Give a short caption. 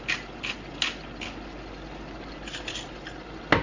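Pepper mill grinding black pepper into a saucepan: a string of short crisp clicks at irregular intervals.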